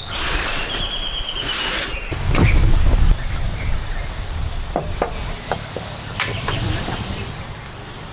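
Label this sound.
crickets, whisk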